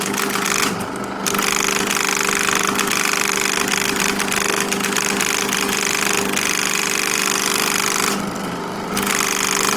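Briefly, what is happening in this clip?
Film projector running.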